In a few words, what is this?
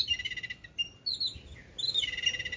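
babbler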